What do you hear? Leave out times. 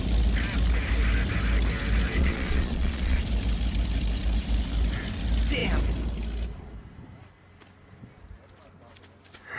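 Propeller aerobatic plane's engine droning, its pitch falling as it passes.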